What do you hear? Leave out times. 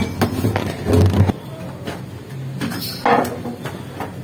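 Scattered clicks and knocks of a hand tool and hands working in the plastic tub of a Haceb top-load washing machine.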